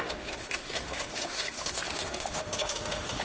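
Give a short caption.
A whisk beating a thin coconut-milk and yeast mixture in a glass bowl, with quick, irregular clicking and splashing strokes against the glass.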